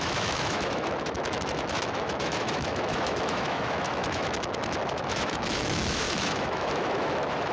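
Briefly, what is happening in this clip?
Loud, steady wind buffeting the microphone of a phone carried along a road in a moving vehicle, with road noise mixed in.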